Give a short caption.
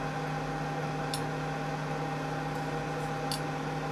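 Induction hob: two short beeps.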